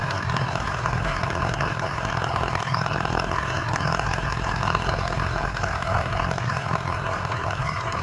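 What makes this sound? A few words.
diesel engine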